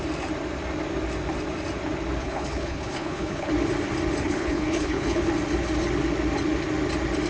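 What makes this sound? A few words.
machine hum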